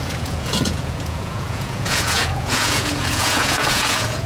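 Dry grass tinder rustling and crackling in an earthen wood stove as a fire is started. There is a single click about half a second in, then a dense run of crisp crackles from about two seconds in to near the end.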